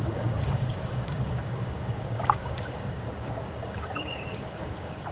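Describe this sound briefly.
Cast net being hauled out of the river, with faint dripping and splashing of water.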